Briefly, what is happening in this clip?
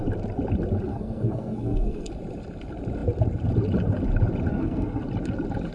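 Scuba diver's regulator breathing underwater: inhalations through the demand valve and bursts of exhaust bubbles rumbling past.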